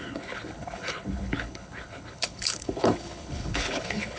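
Folded paper pieces being handled and fitted together: faint rustling, with two sharp clicks about two and a half and three seconds in, the second louder.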